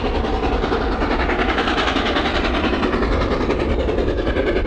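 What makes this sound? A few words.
steam locomotive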